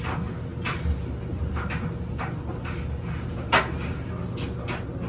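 LG front-load washing machine tumbling a load in its wash cycle: a steady low motor and drum hum, with irregular clunks about once or twice a second as clothes drop and knock inside the drum, the loudest about three and a half seconds in.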